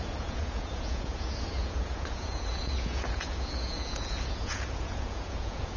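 Footsteps on dry leaf litter in woodland: a few scattered crunches and snaps over a steady low rumble, with a faint high thin tone in the middle.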